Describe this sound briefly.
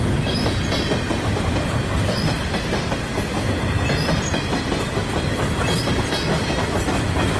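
Freight cars rolling past close by: a steady rumble of steel wheels on the rails with clickety-clack over the rail joints.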